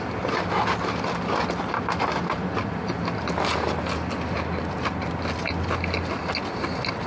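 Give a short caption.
Close-up chewing and biting of fried chicken tenders and crinkle-cut fries, with many small irregular crunches, clicks and wet mouth sounds and an occasional scrape. A faint steady low hum runs underneath.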